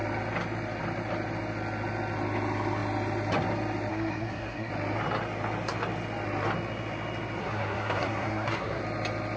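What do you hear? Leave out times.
JCB 3DX backhoe loader's diesel engine running steadily while the backhoe arm digs.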